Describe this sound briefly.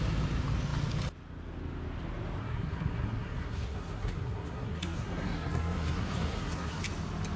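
Steady low engine hum of motor traffic.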